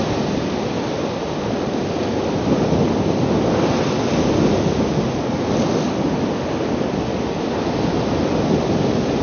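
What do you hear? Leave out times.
Rough sea surf breaking over shore rocks: a continuous rushing wash of foaming water.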